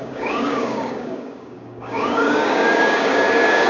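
Oreck XL Classic upright vacuum's motor, worked through its retrofitted two-speed switch: it whines up briefly and dies away, then starts again about two seconds in and runs with a steady whine that climbs to a higher pitch near the end.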